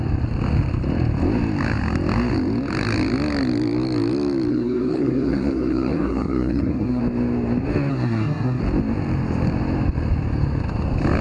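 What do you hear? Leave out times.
Motocross dirt bike engine heard up close from on the bike, revving up and down continuously as the rider accelerates and backs off through the track's jumps and turns.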